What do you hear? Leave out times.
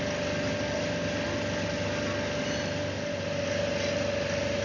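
An engine running steadily, its pitch stepping down and back up a few times.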